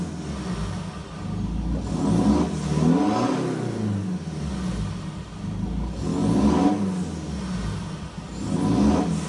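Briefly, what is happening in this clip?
A 2015 Ford Everest turbodiesel with an aftermarket turbo-back exhaust and air intake, revved repeatedly while standing still.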